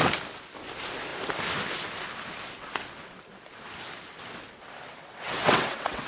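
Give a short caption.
Tent fabric rustling and swishing as a tent is handled and pitched.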